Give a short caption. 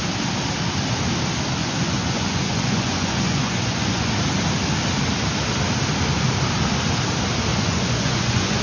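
Waterfall water rushing.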